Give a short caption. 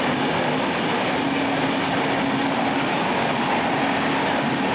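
Passenger train's coaches rolling past close by: a steady rumble and rattle of wheels on rails.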